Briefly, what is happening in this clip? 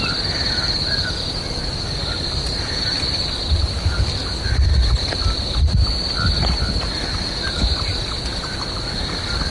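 A steady, high-pitched insect chorus at dusk, with short faint chirps repeating throughout.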